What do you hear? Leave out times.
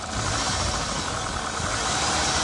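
Chrysler PT Cruiser GT's 2.4-litre 16-valve four-cylinder running with a loud diesel-like clatter, its revs rising a few times. The clatter is the sign of an internal engine fault that the owner first took for lifter tick rather than rod knock.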